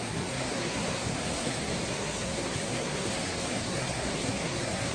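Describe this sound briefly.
Whitewater of a river cascade rushing over rock ledges, a loud, steady rush of water with no breaks.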